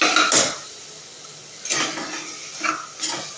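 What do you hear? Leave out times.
A metal slotted spoon scraping and knocking against the inside of a pressure cooker while stirring spices into a thick tomato-onion masala.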